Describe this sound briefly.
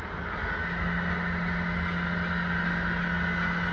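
1/14 Tamiya Mercedes-Benz 1850L radio-controlled truck driving, a steady mechanical running noise with a low rumble.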